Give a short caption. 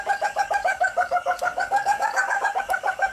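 Female common palm civet (Paradoxurus hermaphroditus) in heat giving its mating call, used as a lure for males: bouts of rapid, pulsing chattering calls.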